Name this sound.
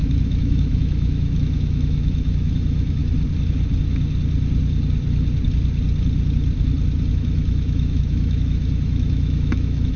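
aircraft engine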